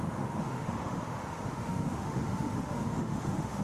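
Wind buffeting the microphone: a steady, loud noise that is heaviest in the low end.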